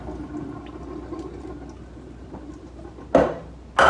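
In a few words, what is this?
pouring water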